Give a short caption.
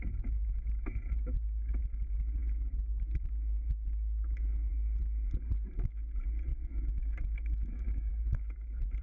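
Mountain bike ride on a rough dirt trail heard through an action camera: heavy wind buffeting on the microphone, with frequent rattles and knocks from the bike over roots and rocks.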